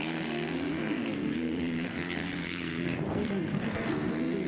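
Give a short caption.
Motocross bike engines revving up and down as the bikes race round the track, their pitch rising and falling continuously.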